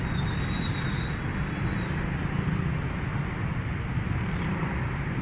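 Steady road-traffic noise from a crowd of motorcycles and cars, engines running as they move across the crossing.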